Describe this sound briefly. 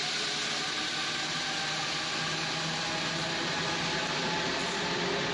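Santiago Metro Line 2 train running in the station: a steady, loud rumble of wheels and motors, with a faint whine that slowly rises in pitch as the train gathers speed.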